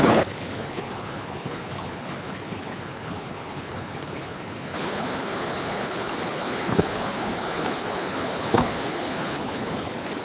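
Rushing creek water, loud for the first moment, then cutting suddenly to a much quieter steady hiss of distant water and forest air. The hiss rises slightly about halfway through, and two faint knocks come near the end.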